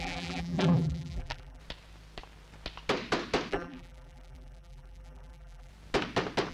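A car door slams shut with a heavy thunk about half a second in. Then knuckles knock on a wooden door: a first set of knocks, a pause, and a quicker run of about seven knocks near the end.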